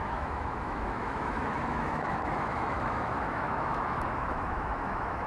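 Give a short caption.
Steady city street ambience: a continuous wash of outdoor noise with a low rumble, like traffic going by.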